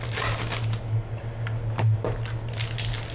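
Foil wrapper of a 2016 Panini Certified Racing hobby pack being torn open and crinkled by hand, in several short crackling rips, loudest near the start and near the end, over a steady low hum.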